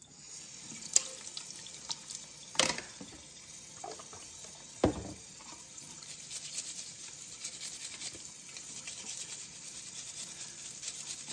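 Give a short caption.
Kitchen tap running steadily into a sink while knife handle scales are scrubbed under the stream with a stiff-bristled dish brush, in stretches of fast scrubbing strokes.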